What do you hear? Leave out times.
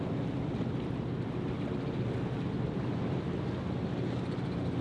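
Powerboat engines running steadily as boats speed through choppy inlet water, with waves splashing and wind buffeting the microphone.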